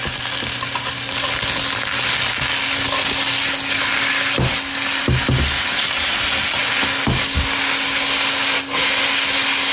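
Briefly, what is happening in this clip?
Sliced onions sizzling as they stir-fry in a pan, stirred with wooden chopsticks. The sizzle grows steadily louder.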